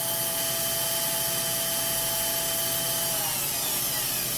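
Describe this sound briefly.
High-speed electric motor on a test bench, running at tens of thousands of rpm with a steady high whine over an airy hiss.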